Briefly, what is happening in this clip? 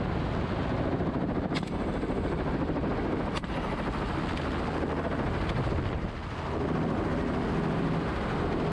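Helicopter rotor and engine running steadily with a heavy rush of wind, heard from the open cabin.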